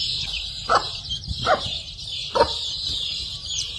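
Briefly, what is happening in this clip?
A brood of newly hatched chicks peeping in a continuous high chorus. Over it.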